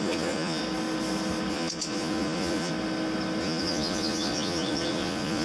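Arc welding machine switched on and humming steadily while idle, a mains hum with several overtones. Two sharp clicks come about two seconds in.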